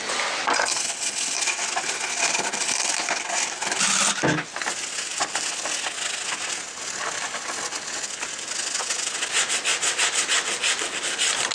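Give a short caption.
Scratchy rubbing and scrubbing strokes on small die-cast model car parts as they are cleaned of rust and paint.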